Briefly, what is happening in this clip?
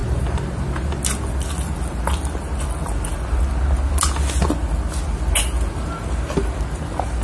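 Close-up chewing and biting of a chicken burger with lettuce, with scattered sharp crunches and wet mouth clicks.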